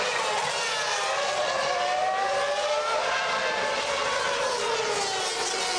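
Formula One cars' 2.4-litre V8 engines running at high revs on the circuit. Several engine notes overlap, each rising and falling in pitch as the cars pass and shift gears.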